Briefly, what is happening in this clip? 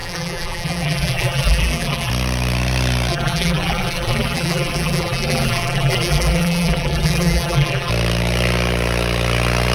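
New Holland 3630 tractor's diesel engine running steadily under throttle.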